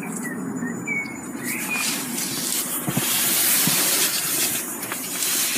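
Rustling hiss of a hand-held phone being moved about, with two light clicks about two and a half and three and a half seconds in.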